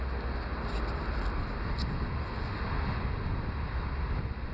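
Steady outdoor rumble and hiss picked up by the camcorder's built-in microphone, with one short high chirp about two seconds in.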